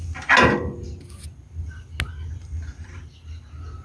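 Close handling noise at a car engine's belt and pulley: a short scrape about half a second in, then a single sharp click a little after two seconds, over a low steady hum.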